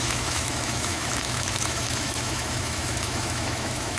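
Chopped garlic and onions sizzling as they fry in oil in a pan, with a few light clicks from the stirring utensil.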